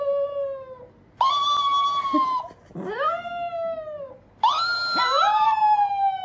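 Chihuahua howling: four long howls that slide up and down in pitch, with a second howling voice overlapping the last one.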